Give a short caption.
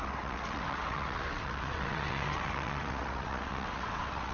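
Steady low rumble of a running vehicle engine with road noise.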